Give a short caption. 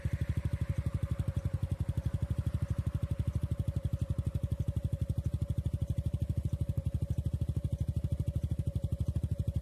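Motorcycle engine idling steadily, with a fast even beat and no revving.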